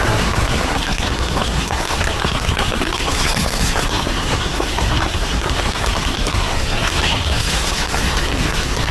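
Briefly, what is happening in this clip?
Steady rain falling on a creek's surface, an even hiss with many scattered close drop ticks.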